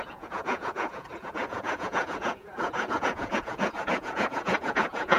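Steel hand saw cutting through a block of wood in quick back-and-forth strokes, with a short pause about halfway.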